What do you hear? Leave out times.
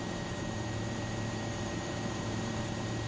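Aeroprakt A.22-LS Foxbat light aircraft in flight, its piston engine and propeller running as a steady, unchanging drone with a strong low hum. There are no changes in power.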